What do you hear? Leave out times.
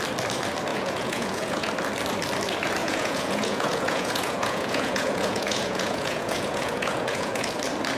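Audience applause: many hands clapping steadily, a dense patter that holds at an even level throughout.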